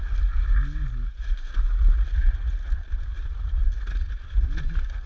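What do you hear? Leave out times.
Dog sled running over bare glare ice: a steady scraping hiss from the runners with scattered knocks and rattles, under a heavy low rumble of wind and vibration on the microphone.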